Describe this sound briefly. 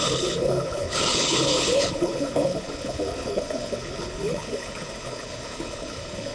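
Scuba diver's regulator breathing heard underwater.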